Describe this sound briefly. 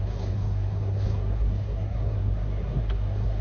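Mini excavator's Kubota D902 three-cylinder diesel running steadily under hydraulic load while digging, with a low, even drone. Occasional short knocks come from the bucket working the soil.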